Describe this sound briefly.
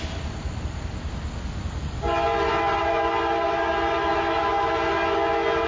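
Freight diesel locomotive's multi-note air horn, a CSX Dash-8 leading, sounding two long blasts as the train approaches.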